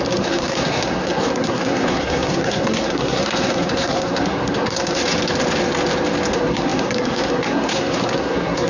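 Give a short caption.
Small plastic zip bag and paper cards being handled, giving scattered crinkles and clicks over a steady faint hum.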